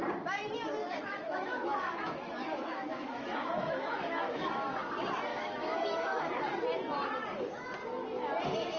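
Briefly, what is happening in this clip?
A group of children talking over one another in lively chatter, several voices overlapping throughout.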